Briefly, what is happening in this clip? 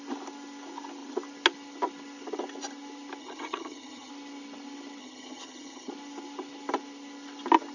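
Wood being handled on a workbench: scattered knocks and taps over a steady low hum.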